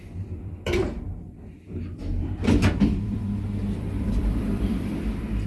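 Ayssa lift's automatic sliding doors opening at a floor: a sharp mechanical click about half a second in, then clunks from the door mechanism about two and a half seconds in, followed by a steady low rumble as the doors run open.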